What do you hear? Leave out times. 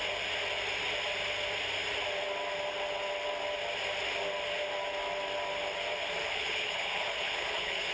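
The VW-based engine and propeller of a Sonex light aircraft running steadily in flight, under a strong rush of wind over the outside-mounted camera.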